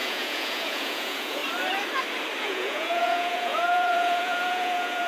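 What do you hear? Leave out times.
Torrent of water rushing over a rocky mountain path, a steady noise throughout. Voices call over it.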